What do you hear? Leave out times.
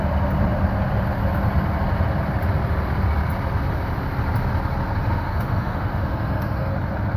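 Diesel multiple unit trains passing: a Class 156 Super Sprinter's underfloor diesel engines running steadily as it goes by, with wheel and rail noise.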